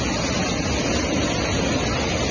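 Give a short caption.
Waterfall pouring down close by: a loud, steady rush of falling water.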